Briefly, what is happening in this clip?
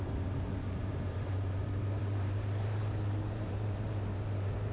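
Motorcycle engine running under way.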